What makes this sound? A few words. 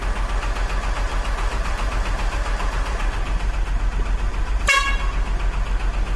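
truck horn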